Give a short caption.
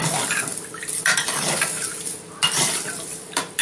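Metal spoon stirring coarse salt into water in a stainless steel pot, scraping and clinking against the pot, to dissolve the salt for a pickling brine.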